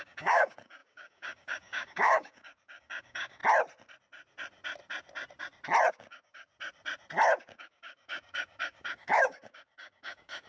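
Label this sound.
dog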